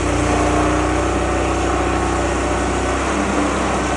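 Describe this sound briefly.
Small gasoline engine of a homemade hydraulic log splitter running steadily, with several sharp cracks of oak blocks splitting on the wedge.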